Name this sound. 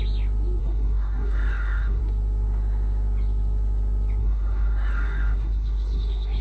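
crow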